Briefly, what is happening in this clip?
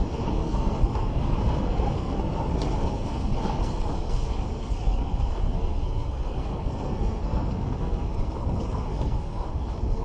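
Wind buffeting the microphone over water rushing and splashing against the hull of a raceboard windsurfer sailing through chop.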